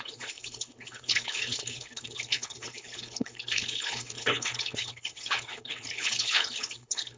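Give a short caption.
Whirlpool Vantage top-load washer filling: several streams of water pour from under the tub rim and splash onto a large load of wet towels.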